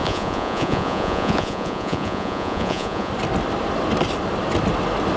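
Steady vehicle running noise with a sharp click about every second and a half.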